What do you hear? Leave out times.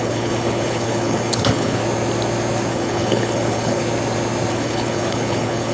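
Air conditioner running with a steady hum and hiss, louder than the faint sounds of grapes being eaten.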